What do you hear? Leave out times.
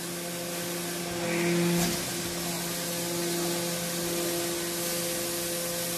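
Hydraulic power unit of a scrap metal baler running with a steady hum.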